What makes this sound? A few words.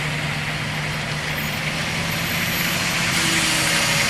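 truck engine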